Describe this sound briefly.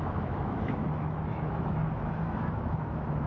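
Loud, steady street noise: a dense low rumble from wind on the microphone and traffic, with a faint steady engine-like hum under it.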